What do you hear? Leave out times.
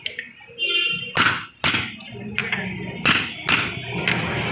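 Hammer blows on a steel drift, driving a new bearing onto the countershaft gear of a Maruti Suzuki Eco gearbox.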